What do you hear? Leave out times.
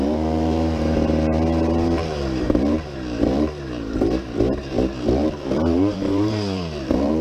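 GasGas 280 TXT Pro trials bike's single-cylinder two-stroke engine under hard riding.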